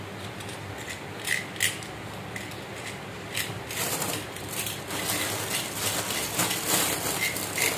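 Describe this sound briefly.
Snap-off utility knife blade scraping and trimming the stems of oil palm mushrooms.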